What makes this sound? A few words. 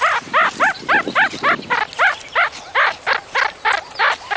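meerkat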